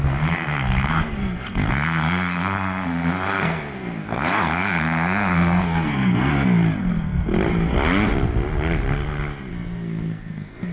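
250cc four-stroke motocross bike engine revving up and down over and over, its pitch rising and falling quickly with the throttle and gear changes, loudest about halfway through.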